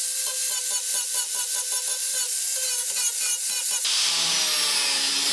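Angle grinder running against the rusted steel lower side panel of a Toyota Coaster bus, grinding the rust back to metal with a pulsing whine. About two-thirds in the sound turns harsher and hissier, with a high whistle, as the disc bites into the metal and throws sparks.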